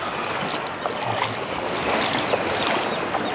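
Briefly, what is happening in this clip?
Seaside ambience at a calm beach: a steady hiss of gentle surf and breeze, with a few faint scattered clicks.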